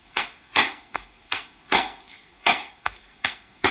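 Hambone body percussion: a hand slapping the chest and thigh in a steady rhythm, about two and a half sharp slaps a second, some louder than others.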